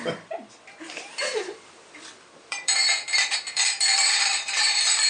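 Several stemmed glasses clinked together in a toast: a quick flurry of high, ringing chinks lasting about three seconds, coming in about halfway through after a couple of seconds of voices and chuckling.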